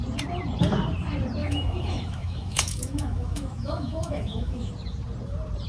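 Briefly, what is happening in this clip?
Small birds at a feeder chirping and calling in short, scattered notes, fairly faint. Sharp clicks are scattered throughout over a steady low rumble.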